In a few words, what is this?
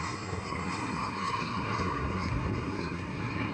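jet airliner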